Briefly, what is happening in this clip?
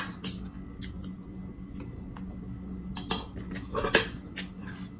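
Eating sounds: a metal spoon and fork clicking and scraping against a plate, with chewing, as a scatter of short sharp clicks.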